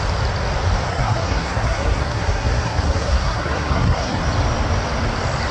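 Aircraft on approach to land, its engines a steady distant rumble.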